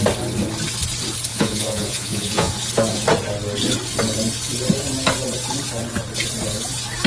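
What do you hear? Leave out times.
Kitchen tap running into a stainless steel sink while a walleye is scrubbed under the stream, with frequent short scrapes and knocks of hand and utensil against the fish and the sink.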